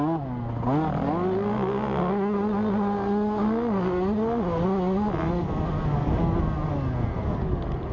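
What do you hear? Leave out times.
Yamaha YZ125 two-stroke motocross engine heard from on board, revving up and dropping back again and again as the rider works the throttle and gears on a dirt track.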